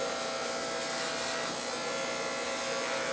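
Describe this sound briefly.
Corded electric hair clippers running with a steady buzz as they are drawn over a close-cropped scalp.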